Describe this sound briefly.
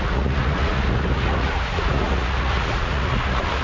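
Rushing water and air buffeting an action camera's microphone as a rider slides fast down an open water slide, with a steady loud rush of noise.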